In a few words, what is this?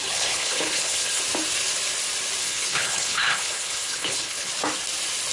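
frying food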